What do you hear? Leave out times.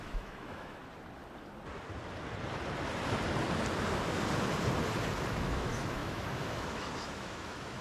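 Pacific surf breaking and washing up the beach, with wind buffeting the microphone.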